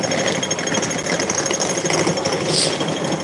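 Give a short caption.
Busy city street noise while walking over a road crossing: passing traffic and the voices of passersby, with a rapid mechanical ticking running through it.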